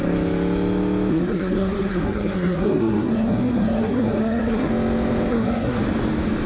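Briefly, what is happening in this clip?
Four-cylinder sport bike engine heard from the rider's seat while riding. Its revs climb and fall several times as the throttle is opened and eased.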